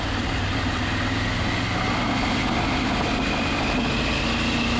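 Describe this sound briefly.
A motor vehicle driving, its engine running steadily with a heavy low rumble and a faint whine that slowly rises and falls in pitch.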